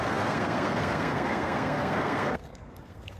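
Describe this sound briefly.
Lake Superior waves washing and breaking against shoreline rocks, with some wind.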